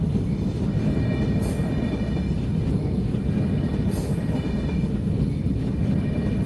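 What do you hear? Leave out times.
Locomotive-hauled passenger train of InterJet coaches passing close by at speed.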